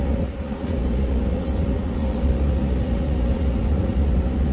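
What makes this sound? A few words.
excavator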